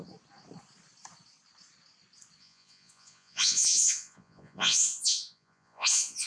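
Three loud, high-pitched monkey screams about a second apart, starting a little past halfway, each rising sharply in pitch, from long-tailed macaques.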